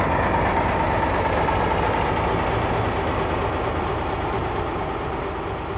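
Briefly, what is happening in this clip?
The 1934 Škoda 'Modrý šíp' motor railcar M 274.004 running.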